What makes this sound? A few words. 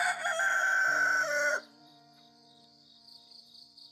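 rooster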